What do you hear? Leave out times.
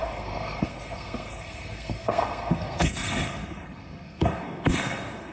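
Aerial fireworks bursting: a series of sharp bangs with smaller pops between.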